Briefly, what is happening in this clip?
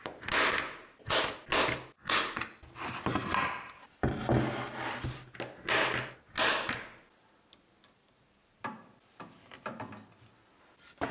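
Hands working MDF panels on a bench: knocks and thuds as boards and tools are picked up and set down, with softer scratching of a pen or compass marking lines on the board.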